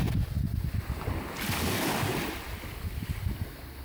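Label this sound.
ocean waves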